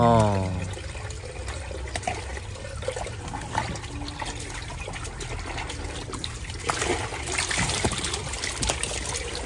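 Water trickling and pouring, with small clicks and knocks; the water noise grows fuller about two-thirds of the way in. A short falling vocal sound comes right at the start.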